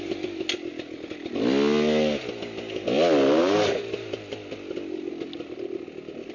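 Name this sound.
dirt bike engine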